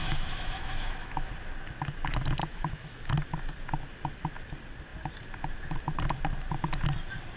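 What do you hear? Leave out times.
Bicycle ride.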